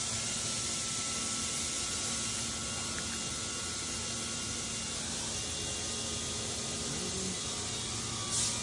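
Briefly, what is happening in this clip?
Kitamura MyCenter HX400iF horizontal machining center running a program: a steady mechanical hum with several steady tones, under a hiss of coolant spraying inside the enclosure.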